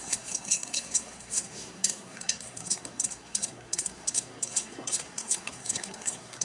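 Spoon stirring cornstarch and water into a slurry in a ceramic bowl: quick, irregular clinks and scrapes of the spoon against the bowl, a few a second, which stop abruptly at the end.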